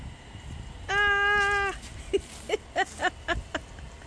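A woman's voice holding one drawn-out, steady cry for under a second, about a second in, followed by a run of short bursts of laughter.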